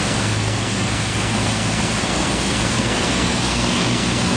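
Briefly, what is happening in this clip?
Avro Lancaster's Rolls-Royce Merlin engine running steadily just outside the hangar.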